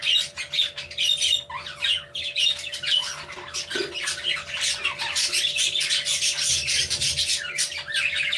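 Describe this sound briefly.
A flock of budgerigars chattering and chirping without a break, many birds calling over one another.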